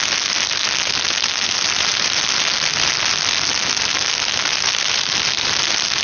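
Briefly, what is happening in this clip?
Steady rain falling on wet pavement: an even, unbroken hiss.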